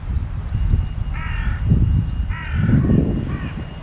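A crow cawing: two harsh caws about a second and a half and under three seconds in, then two shorter ones near the end, over a low rumble.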